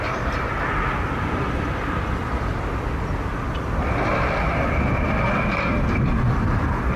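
Distant jet engines of a Boeing 737-800 (CFM56-7B turbofans) on the takeoff roll: a steady rushing noise that grows a little louder, with a steady whine coming in about three and a half seconds in.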